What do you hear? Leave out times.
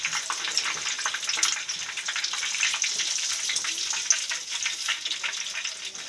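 Bread rolls deep-frying in hot refined oil.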